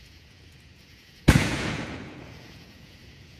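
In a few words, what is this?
firework shell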